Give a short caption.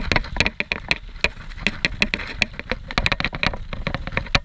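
Scott Genius 740 mountain bike rolling fast down a rough dirt and leaf-covered trail: a low rolling rumble from the tyres, with the bike and camera mount rattling and clattering irregularly over every bump.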